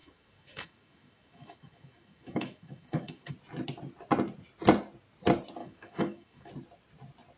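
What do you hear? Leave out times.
Irregular clicks and pops as hand-held leads from a homemade switch-mode power supply's output are touched to a loudspeaker's terminals.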